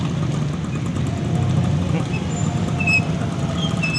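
Road traffic of mostly motorcycles with some cars, engines running steadily as they queue and pass. A few short high chirps sound about three and four seconds in.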